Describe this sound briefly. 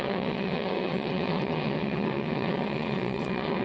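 Freight train cars rolling along the rails: a steady, loud rumble of wheels on track with several held metallic tones over it and faint regular ticks.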